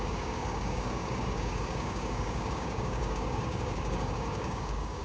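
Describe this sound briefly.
Truck-mounted crane's diesel engine running steadily as the crane lowers a concrete pile.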